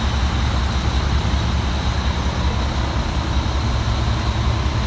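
Mack MR garbage truck's diesel engine running steadily, a deep even rumble with a faint steady high whine above it.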